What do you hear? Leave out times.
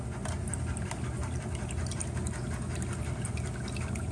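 Water trickling steadily from a tube into a plastic tub, fed by a small aquarium pump running with a constant low hum, with a few faint clicks.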